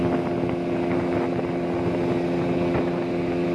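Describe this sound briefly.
Engine of a fully loaded passenger speedboat running at high speed with a steady, unchanging note, over a constant rushing noise.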